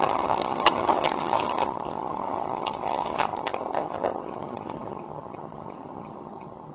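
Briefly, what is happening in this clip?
Car driving on a motorway, heard through a dash cam: steady road and tyre noise.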